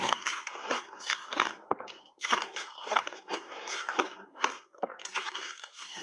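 Frozen mixed berries and ice chunks crunching as they are chewed: a rapid, irregular run of sharp crunches, with a fresh bite into a new frozen chunk near the end.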